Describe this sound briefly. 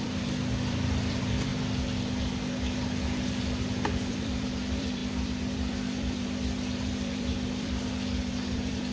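Steady hum and hiss of a running machine.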